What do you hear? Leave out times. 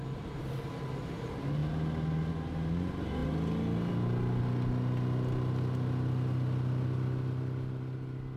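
Boat's outboard motor throttling up.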